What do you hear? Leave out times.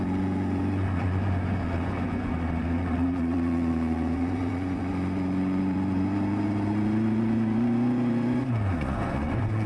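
Suzuki GSX1300R Hayabusa's inline-four engine pulling the motorcycle along, heard from an onboard camera. It rises in pitch as it accelerates and steps in pitch several times at gear changes.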